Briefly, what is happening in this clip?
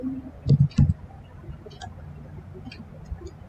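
Sparse computer keyboard key clicks as a typed command line is edited.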